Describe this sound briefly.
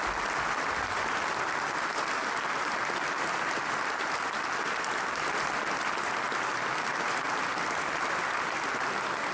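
Concert audience applauding, heard in a binaural dummy-head recording.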